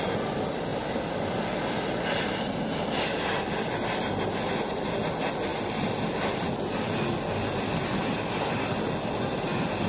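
Gas torch flame burning with a steady rushing hiss while it heats a small piece of folded coin metal to an orange glow.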